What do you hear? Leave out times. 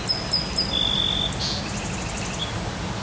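A steady low outdoor rumble.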